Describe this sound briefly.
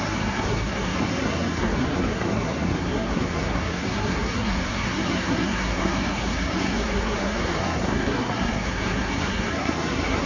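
Eurocopter EC135 twin-turbine helicopter running, heard from inside the cabin.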